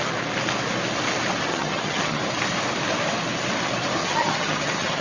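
Fountain jets spraying and splashing into a pool: a steady rush of water.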